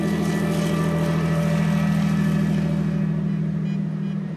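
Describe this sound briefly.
Freight train of tank cars passing.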